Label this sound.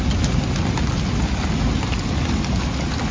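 thunder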